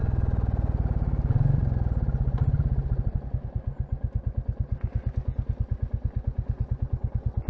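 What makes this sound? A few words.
motorcycle engine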